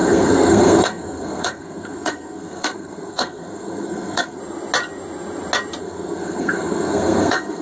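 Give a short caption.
Blacksmith's hand hammer striking a red-hot steel bar laid over a hardy cutoff tool in the anvil, cutting the bar off.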